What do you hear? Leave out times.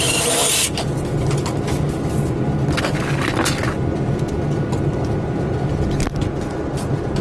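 Power drill driving screws through the tabs of a sheet-metal HVAC duct to fasten it back together.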